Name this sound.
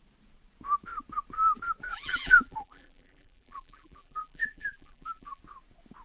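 whistling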